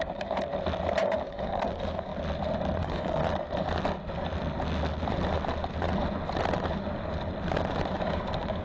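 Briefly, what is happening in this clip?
Mountain bike riding down a rough dirt trail, heard through a bike-mounted action camera: steady tyre and wind rumble with many sharp rattling knocks over bumps.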